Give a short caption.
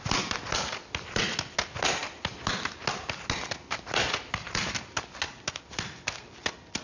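Two juggling balls landing in and leaving the hands.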